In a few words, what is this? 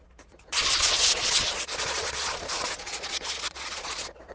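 sander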